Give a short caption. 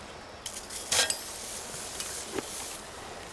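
A campfire crackling with sharp pops.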